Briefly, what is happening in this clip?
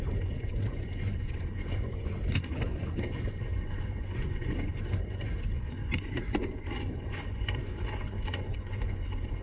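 Steady wind rumble on the microphone of a camera riding on a cyclocross bike during a race, with scattered knocks and rattles from the bike over rough ground.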